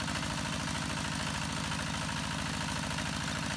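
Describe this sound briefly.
Kubota RT 140 walking tractor's single-cylinder diesel engine running steadily under load, as its cage wheels work the tractor through flooded paddy mud.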